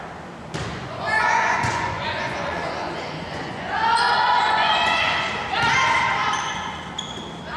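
Volleyball rally in a gymnasium: a sharp slap of the ball being served about half a second in, then players' high voices calling and shouting on court in long drawn-out calls.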